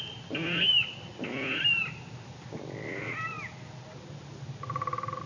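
Four short high animal calls, each dropping in pitch at its end and spaced under a second apart, the last one fainter. Near the end comes a brief buzzing rattle.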